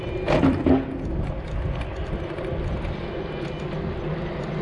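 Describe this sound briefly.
Urban street ambience.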